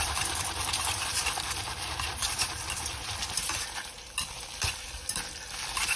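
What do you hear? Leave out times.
Chopsticks stirring and tossing black bean noodles with their thick sauce in a stainless steel pot over a lit gas burner.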